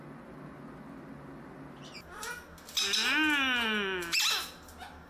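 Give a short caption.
Blue-crowned conure calling.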